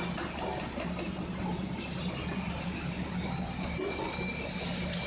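A steady low mechanical drone fills a commercial kitchen, over the hiss of a marinated steak sizzling and flaring on a ridged grill pan over a gas burner, with a few light knocks.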